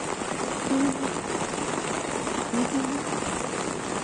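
Heavy rain pouring steadily onto trees, grass and a paved road: an even, unbroken hiss of falling water.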